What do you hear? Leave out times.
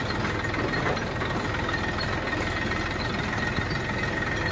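Massey Ferguson tractor's diesel engine running steadily under way, heard from the driver's seat, with a faint steady high tone alongside.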